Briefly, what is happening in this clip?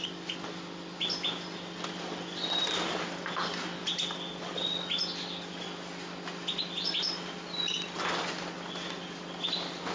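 Young European goldfinches and goldfinch hybrids in an aviary giving short, high chirps and call notes, scattered irregularly, with a few sharp clicks. A steady low hum runs underneath.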